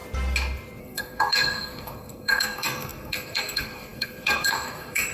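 A metal spoon stirs powdered sugar and lemon juice into icing in a small glass bowl, clinking against the glass again and again at an uneven pace. Each clink gives a short ring.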